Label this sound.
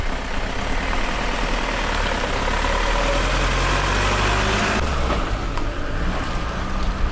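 motorhome engine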